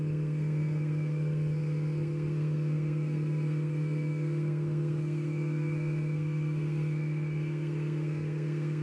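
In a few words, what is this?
turboprop aircraft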